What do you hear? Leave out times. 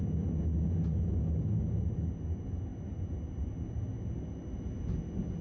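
Cab noise of a Škoda RegioPanter electric multiple unit rolling slowly through station trackwork.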